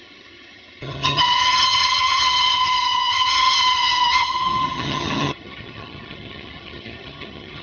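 Narrow-gauge steam locomotive's whistle blowing one long steady note for about three seconds, trailing into about a second of escaping steam hiss before cutting off abruptly.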